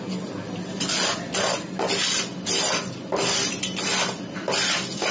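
A spatula stirring dry-roasted whole spices, lentils and coconut pieces in a nonstick frying pan, mixing in salt: dry grains rattling and scraping against the pan in repeated strokes, about two a second, starting about half a second in.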